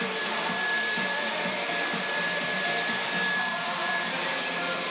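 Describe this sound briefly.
A Dyson cordless stick vacuum cleaner running steadily, its motor giving a constant high whine over the rush of air.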